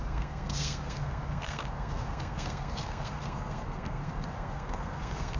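Gloved hands digging and sifting through loose potting soil on a plastic tarp, with scattered rustles and crackles as small red potatoes are felt out of the dirt, over a steady low hum.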